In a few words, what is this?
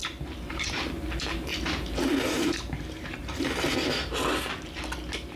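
noodle slurping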